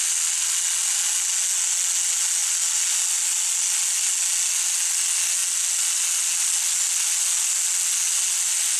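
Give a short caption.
Electric toothbrush running steadily, its spinning bristles scrubbing foam cleaner off the metal base of a radio valve, giving a constant high hiss.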